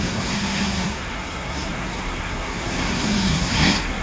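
A man snoring in his sleep: two long, low snores, one just after the start and one near the end.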